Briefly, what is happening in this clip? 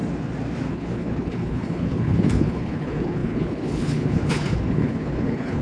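Light-rail train standing at an underground station platform, with a steady low hum.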